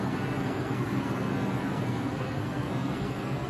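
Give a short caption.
New York City subway train standing at the platform with a loud, steady electrical and ventilation hum.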